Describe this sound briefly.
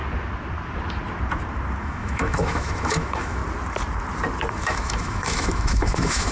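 Scattered clicks, knocks and rattles of hand work in a car's engine bay: the battery earth-strap clamp is released and the battery is lifted out.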